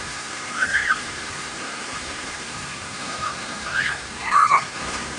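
Steady rush of water pouring down a pool water slide, with a few short, high-pitched rising-and-falling cries about a second in and again near the end.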